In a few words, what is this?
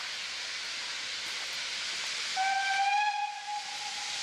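steam locomotive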